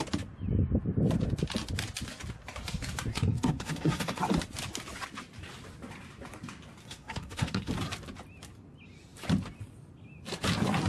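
A Shar-Pei and an English bulldog playing on a wooden deck: irregular clicking and scuffling of claws on the boards, with several louder bursts of dog breath and grunting.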